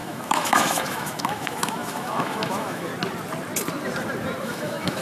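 Sharp smacks of a small rubber handball being struck by hand and hitting the concrete wall and court: a loud pair about half a second in, then fainter single hits about one and a half and three and a half seconds in.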